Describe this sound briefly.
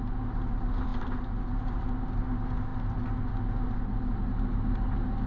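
Steady engine hum and road noise inside a moving bus, with a few faint clicks or rattles.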